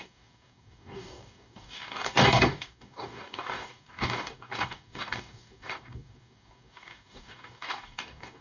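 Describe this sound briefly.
Paper and card handling as twine is pulled and knotted through the spine of a hand-bound junk journal: scattered short rustles and scrapes.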